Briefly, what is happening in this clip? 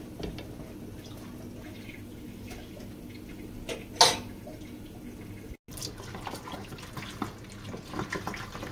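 Water running and splashing, with scattered light knocks and clinks.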